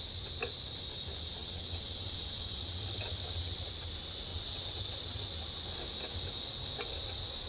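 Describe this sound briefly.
Dense insect chorus buzzing high and steady.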